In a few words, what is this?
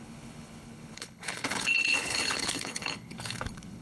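snack pieces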